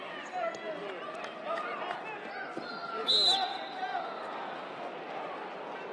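Hubbub of many voices around a busy wrestling hall, with scattered thuds from bodies and feet on the mats. About three and a half seconds in, a short, loud referee's whistle blast stops the action after a scoring move.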